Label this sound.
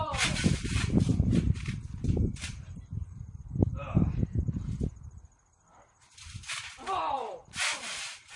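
trampoline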